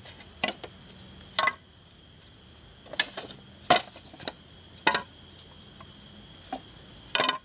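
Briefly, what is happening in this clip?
A machete knocking on bamboo, with sharp strikes at irregular intervals. Behind it, a steady high-pitched chorus of forest insects.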